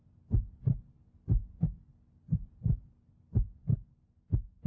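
A heartbeat: pairs of short, deep lub-dub thumps, about one pair a second, over a faint steady hum.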